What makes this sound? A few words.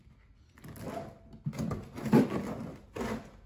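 duct tape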